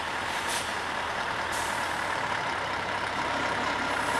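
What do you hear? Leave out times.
Tatra 815-7 8x8 truck's diesel engine running under load as it crawls up onto a stack of logs, with a faint steady whine.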